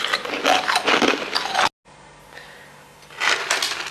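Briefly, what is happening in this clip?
Frozen ice being bitten and crunched in the mouth, in irregular crackling crunches.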